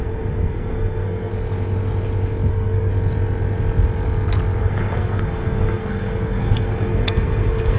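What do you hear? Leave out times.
Steady mechanical hum aboard a small fishing boat, holding one even pitch over a low rumble of wind on the microphone.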